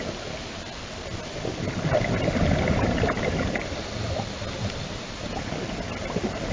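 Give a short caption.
Scuba divers breathing through regulators, heard underwater.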